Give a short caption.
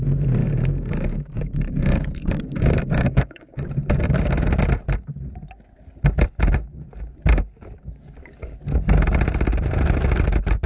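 Underwater noise from a GoPro on a chum pot being lowered through the water.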